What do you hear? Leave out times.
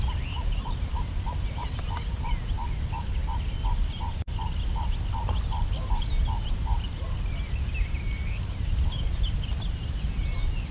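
Outdoor ambience at the water.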